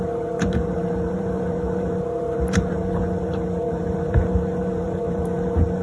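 Steady electrical hum made of several constant tones, with a few faint clicks.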